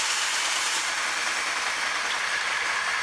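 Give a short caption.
A few clicks.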